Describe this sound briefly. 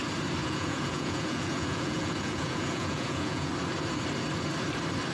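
Pot of vegetable soup at a rolling boil, bubbling steadily.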